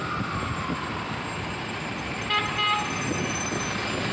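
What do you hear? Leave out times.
Busy city street traffic: cars, taxis, vans and a bus running in slow traffic.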